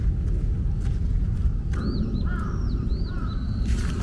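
A bird calling outdoors: a quick string of short, arching calls starting about halfway through, over a steady low rumble.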